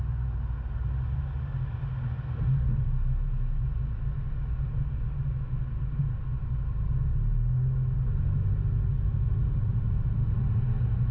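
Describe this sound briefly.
Car driving through city streets: a steady low rumble of engine and road noise, with a hiss of tyres and traffic that swells and fades a few times.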